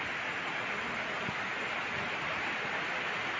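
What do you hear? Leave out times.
Heavy rain falling steadily.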